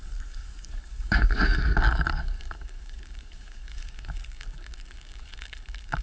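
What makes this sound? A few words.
snowboard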